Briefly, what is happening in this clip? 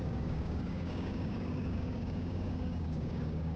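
Inside a Volvo B7LA articulated bus: the diesel engine and running gear drone steadily, with faint screeching tones that slide up and down in pitch over the top.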